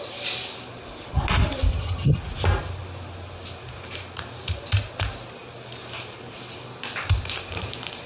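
Scattered light knocks and taps of things being handled on a table, about a dozen short clacks over several seconds, the loudest a few in quick succession in the first three seconds.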